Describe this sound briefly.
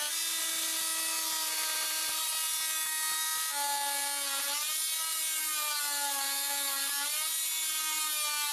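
Oscillating multi-tool cutting through a wooden cabinet top with its plunge blade.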